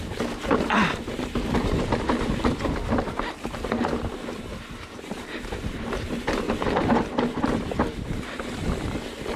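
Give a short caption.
Mountain bike rolling fast down a rough dirt trail covered in dry leaves: the tyres rustle through the leaves and the bike rattles and knocks over roots and bumps, with wind buffeting the microphone.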